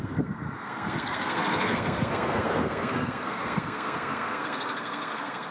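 A passing vehicle: a steady rushing noise swells about a second in and then slowly fades. A fast, high trill comes and goes faintly above it.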